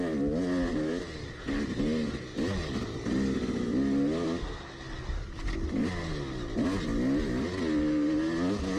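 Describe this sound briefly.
Yamaha YZ250 two-stroke dirt bike engine revving up and down over and over as the rider opens and closes the throttle.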